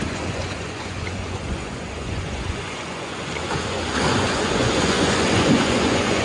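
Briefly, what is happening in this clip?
Small waves breaking and washing over rocks and a pebble shore.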